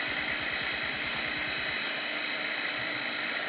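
Small electric mini food chopper running steadily, puréeing chopped green herbs and vegetables into seasoning, with a steady high-pitched whine.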